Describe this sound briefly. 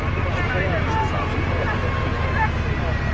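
Volvo BV 202 tracked vehicle's four-cylinder petrol engine running steadily under load as the vehicle crawls through deep mud and water, with a faint whine that drifts up and down in pitch.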